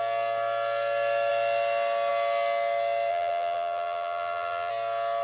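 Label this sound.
siren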